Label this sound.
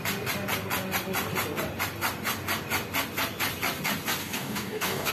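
knife chopping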